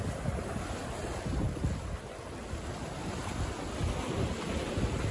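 Sea surf washing against the shore, with wind buffeting the microphone.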